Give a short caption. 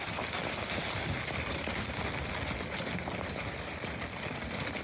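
A flock of sheep moving through a dirt yard: a steady shuffle of many hooves, with short, low bleats breaking out now and then throughout.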